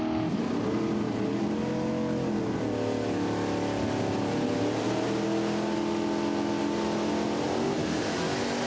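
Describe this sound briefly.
Two drag-racing cars' engines rumble at the starting line.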